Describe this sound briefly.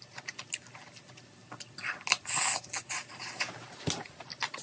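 Close-miked eating of spicy stir-fried instant noodles: several short, loud slurps of noodles between steady chewing and small clicks.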